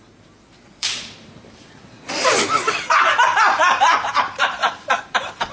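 A single sharp hit about a second in, then a young man laughing hard in a quick, pulsing ha-ha-ha that runs on to the end.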